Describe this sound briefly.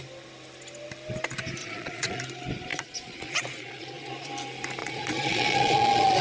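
A vehicle passes on the road.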